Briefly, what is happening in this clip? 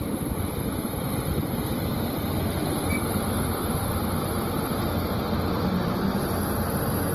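Caterpillar hydraulic excavator working close by, its diesel engine running steadily under load as it digs soil and rock.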